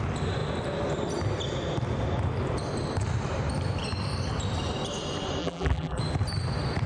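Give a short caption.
Basketball players' sneakers squeaking in many short high chirps on a hardwood court, over the thuds of a basketball being bounced and the general shuffle of a team running a drill.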